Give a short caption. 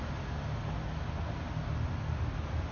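City street traffic.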